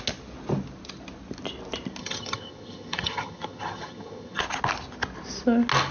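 A DVD case and its cover being handled: soft plastic rustling and scattered light clicks, with a few louder handling noises a little before five seconds in and a sharp click near the end.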